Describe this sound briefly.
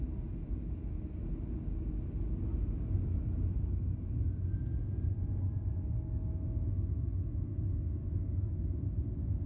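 Boeing 737-700's CFM56-7B turbofan engines, heard from the cabin over the wing, spooling up to takeoff thrust.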